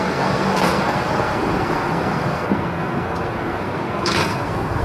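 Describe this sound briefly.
Steady outdoor street background noise.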